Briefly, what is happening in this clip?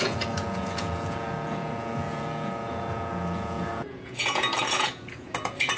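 Glass and ice clinking on a cafe counter.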